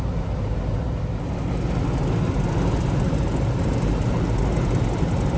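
Steady low rumble of road and engine noise from a vehicle driving at highway speed.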